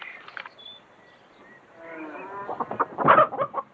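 Chickens clucking and cackling, getting louder about two seconds in, with the loudest calls just after three seconds.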